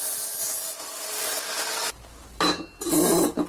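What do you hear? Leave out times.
Large angle grinder with a 320 mm cutting wheel cutting through square steel tube in two long runs, with a few loud metal knocks between them.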